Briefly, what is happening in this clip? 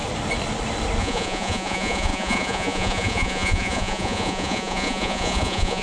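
Mountain bike rolling along an asphalt path: a steady rumble of the tyres on the pavement mixed with wind buffeting the handlebar-mounted camera's microphone.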